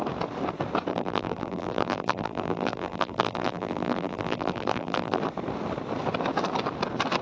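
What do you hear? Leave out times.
Express passenger train running at speed, heard from aboard: a steady rush of running noise dense with irregular clicks and rattles from the wheels and coach, with wind on the microphone.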